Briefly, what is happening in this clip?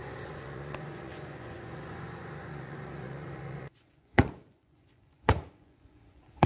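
Electric wool-carding machine running steadily as raw wool is fed in to be fluffed.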